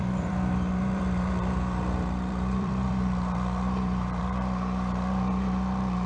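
Garden tractor engine running hard at a steady pitch while dragging a weight-transfer sled in a tractor pull.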